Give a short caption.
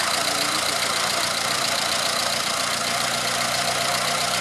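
Engine of a homemade helicopter running steadily, turning the main rotor.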